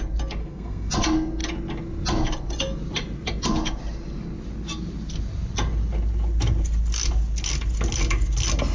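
Hand ratchet wrench clicking as it works the bolts of a rear brake caliper, with three sharp metal knocks in the first few seconds. The clicking becomes a quick, steady run of ratchet strokes in the second half.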